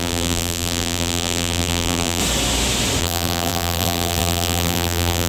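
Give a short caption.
Vacuum glass lifter running.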